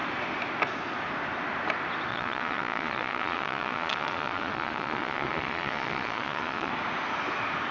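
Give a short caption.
Boeing 737-800's CFM56-7B jet engines at low taxi power, a steady rushing hum, with a few sharp clicks.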